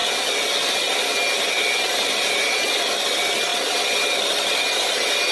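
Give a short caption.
Electric hand mixer running steadily, its beaters whipping mayonnaise and cream cheese in a glass bowl.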